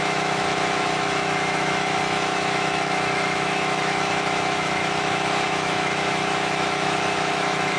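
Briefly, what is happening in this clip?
Portable gasoline generator running steadily at an even speed close by, powering a MIG welder.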